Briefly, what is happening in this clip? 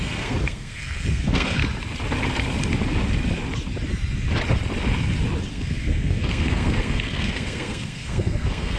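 Mountain bike descending a dirt and gravel trail.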